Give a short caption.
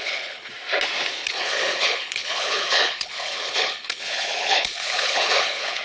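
Shotguns firing at driven partridges.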